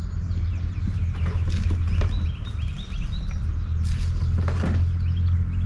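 River rocks knocking as they are handled in a loaded garden cart, a few separate clunks with the loudest just before four and a half seconds in, over a steady low hum, with birds chirping briefly in the middle.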